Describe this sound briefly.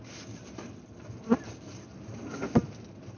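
Plastic bag wrapped around a printer crinkling and rustling in bursts as it is handled.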